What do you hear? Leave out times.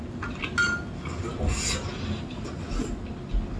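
Mukbang eating sounds: chewing a mouthful of pan-fried jeon.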